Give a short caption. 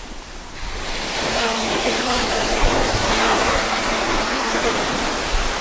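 Small ocean waves breaking and washing up a sandy beach.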